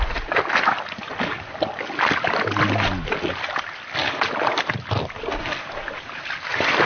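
Footsteps in hiking shoes splashing and squelching through shallow water and mud on a wet trail.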